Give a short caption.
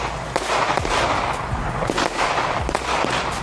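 Final Showdown fireworks compound firing a rapid sequence of shots.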